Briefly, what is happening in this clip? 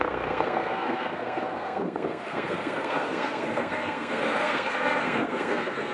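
Eurocopter Dauphin helicopter's turbines and rotor running as it flies past low.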